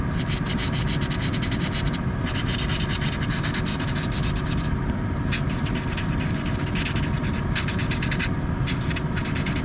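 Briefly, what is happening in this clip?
Airbrush spraying paint.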